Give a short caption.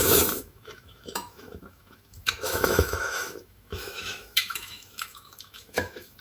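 Close-up chewing with several loud crunches at intervals: bites of a raw red bell pepper eaten along with fried instant noodles.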